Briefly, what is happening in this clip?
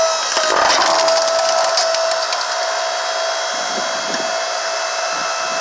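Southland 6-ton 120-volt electric log splitter running: its motor and hydraulic pump give a steady whine as the ram drives a large log into the wedge.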